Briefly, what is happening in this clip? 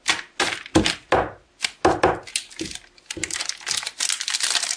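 Plastic wrapper of a Nestlé Nuts chocolate bar being handled and torn open by hand.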